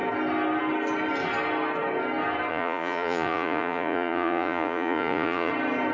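Ring of six newly restored church bells rung by ropes and being raised, heard from the ringing chamber below. Strokes follow one another steadily and overlap in a continuous ringing.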